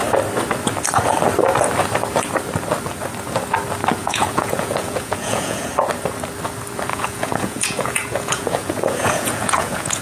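Close-miked biting and chewing of a chocolate-coated ice cream bar, its crisp chocolate shell cracking into many sharp, irregular crunches.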